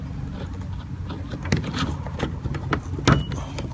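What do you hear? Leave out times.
Scattered clicks, knocks and rattles of a car door latch and lock actuator assembly's plastic housing, cable ends and rods being handled, over a steady low hum.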